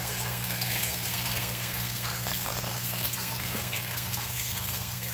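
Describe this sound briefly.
Pond water running and trickling steadily, with scattered small drips, over a steady low hum.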